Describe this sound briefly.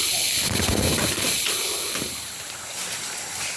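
Brief rustling and knocking.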